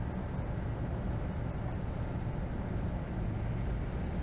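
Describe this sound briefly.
Steady low rumble with a light hiss, the background of an outdoor location recording, with no distinct events.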